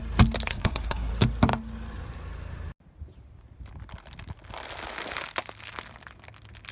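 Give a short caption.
Car engine running with tyre noise as the car creeps forward over objects, in short segments that cut abruptly.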